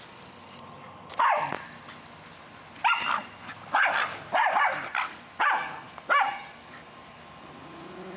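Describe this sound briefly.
Small dogs barking at play.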